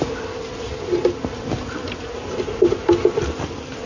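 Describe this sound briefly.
Honeybees buzzing in a faint, steady hum, with scattered knocks and clicks of a knife and hands against a wooden hive box.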